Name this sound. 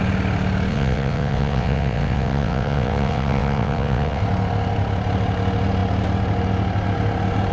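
motorcycle engine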